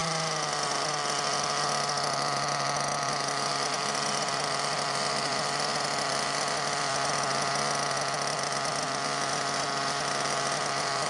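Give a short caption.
Nitro glow engine of a 1/8-scale off-road RC car idling steadily.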